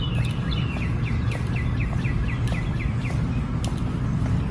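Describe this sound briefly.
Footsteps on a concrete walkway over a steady low rumble.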